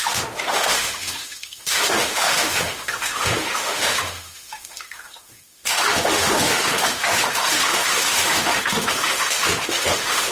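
Water splashing and sloshing in a bath, in three stretches that each start suddenly, the second about one and a half seconds in and the last about five and a half seconds in, with a short quiet break before it.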